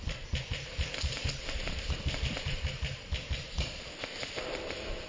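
Airsoft electric rifle (Mk18 AEG) firing in rapid bursts: a buzzing rattle of fast clicks and knocks, dense for about four seconds and then thinning out.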